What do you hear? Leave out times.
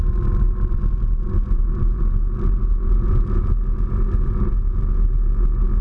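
BMW R1200GS Adventure's boxer-twin engine running at a steady cruise, with tyre and wind noise from riding a wet gravel road and a heavy low rumble over everything.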